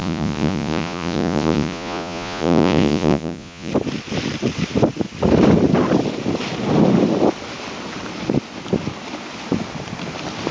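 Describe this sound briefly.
Wind buffeting the microphone on a moving husky dog sled.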